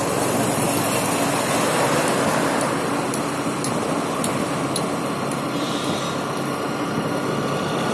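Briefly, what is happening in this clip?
Steady road noise from riding a motor scooter: its small engine and the rush of the road blended into an even noise.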